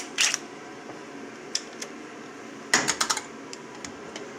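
Scattered sharp metallic clicks from hand tools and parts being handled on an engine, with a quick run of about five clicks about three seconds in, over a steady background hum.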